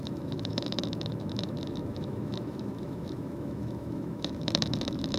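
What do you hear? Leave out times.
Steady low road and engine noise inside a moving car's cabin, with scattered clusters of light ticks and rustles over it.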